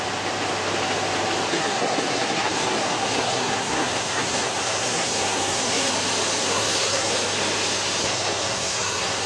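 Steady hiss and low hum of a Shinkansen train standing at the platform, its cooling blowers and air-conditioning running.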